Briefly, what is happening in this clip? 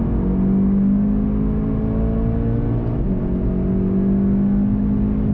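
Volkswagen Golf GTI TCR's turbocharged four-cylinder engine, heard from inside the car.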